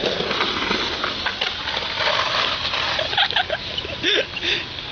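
Skateboard on a concrete bowl: scattered knocks and clatters of the board as the skater falls, with a few short cries. The loudest clatter comes about four seconds in.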